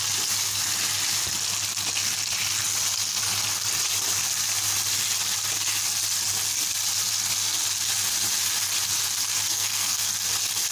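Spice and onion paste frying in oil in a pan, a steady sizzle as a spatula stirs it; the masala is almost fully fried, with the oil separating out.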